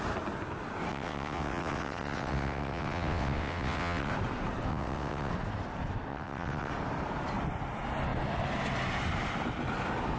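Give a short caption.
Strong gusty wind buffeting the microphone, with a low steady rumble underneath at times.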